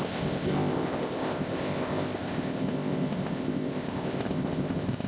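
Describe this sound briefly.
Rigid inflatable rescue boat underway: its engine running steadily under wind buffeting the microphone and water rushing past the hull, the engine note shifting a few times.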